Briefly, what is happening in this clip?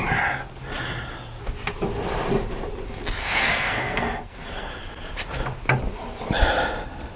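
A benchtop bandsaw being shifted and set down on a wooden table top: scrapes and several sharp knocks, mixed with a few hard, noisy breaths from the effort.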